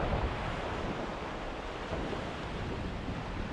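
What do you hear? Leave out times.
Small ocean waves washing up over sand and stones at the water's edge, a steady surf wash, with wind buffeting the microphone.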